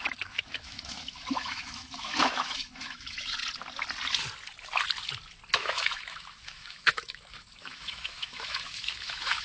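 Wet mud and shallow water squelching and splashing as hands work through it, in irregular short splashes with a few sharper ones.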